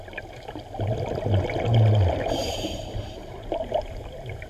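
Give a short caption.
Scuba diver's regulator exhalations bubbling underwater, heard through the camera housing.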